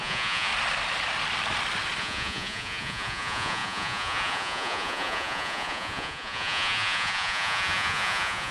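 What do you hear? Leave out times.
Ski edges carving and scraping across firm groomed snow: a crisp hiss that swells and fades with each turn. Underneath is a steady low rumble of wind on the microphone.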